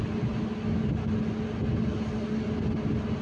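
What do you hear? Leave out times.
Siemens Vectron electric locomotive pulling away with its passenger train: a steady electric hum with irregular low rumbling.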